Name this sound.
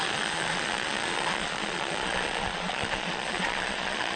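creek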